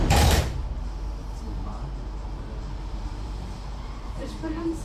S-Bahn zwischen Friedrichstraße und Hackescher Markt
Berlin, Germany